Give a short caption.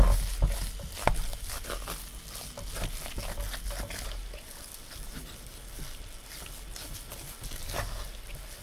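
A spatula stirring, scraping and pressing thick sweet potato paste in a pan, making irregular soft clicks and scrapes, as the paste is cooked down to drive off its moisture.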